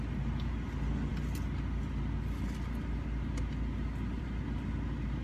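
Steady low hum of an idling car engine with the air conditioning running, heard inside the cabin, with a few faint clicks.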